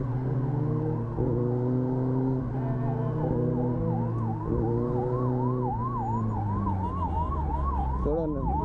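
Kawasaki ZX-10R sportbike's inline-four engine running as the bike slows in traffic, its note stepping and then dropping. A siren warbles fast over it, rising and falling about three times a second, starting a few seconds in.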